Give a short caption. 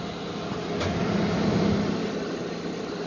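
RV bathroom roof-vent exhaust fan running: a steady airy whir from the blade with a low, constant hum from the motor.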